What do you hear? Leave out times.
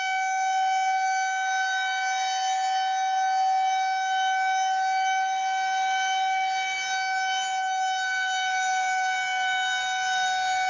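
Federal Signal 2001-130 rotating electromechanical outdoor warning siren holding a steady single tone during a monthly test. Its loudness swells and dips slightly as the horn turns.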